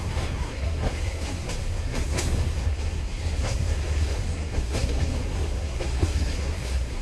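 Tazara passenger train running on the rails: a steady low rumble with irregular knocks from the wheels.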